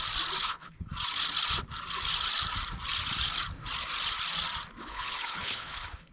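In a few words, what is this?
fishing reel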